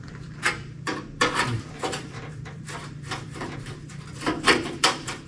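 Gloved hands handling and tugging at a freshly cut car roof-skin panel: a string of irregular light metallic clicks and knocks, over a steady low hum.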